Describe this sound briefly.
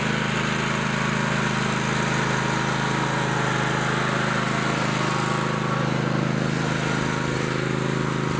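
Riding lawn mower engine running steadily at a constant speed.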